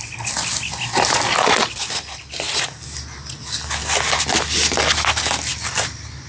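Footsteps crunching through dry leaves and twigs, with irregular crackling and a sharp snap about one and a half seconds in.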